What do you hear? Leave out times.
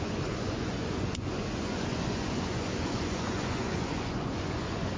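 Steady rush of river water spilling over a low concrete weir into whitewater.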